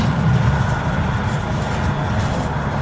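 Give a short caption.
Bombardier Flexity Swift M5000 light-rail tram passing at close range: a loud low rumble from its wheels and running gear with a faint higher whine.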